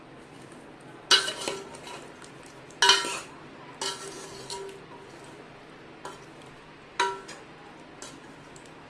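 Metal spoon stirring chunks of mutton and bottle gourd in a metal cooking pot, knocking against the pot's sides every second or two; each knock gives a sharp clink with a brief ring.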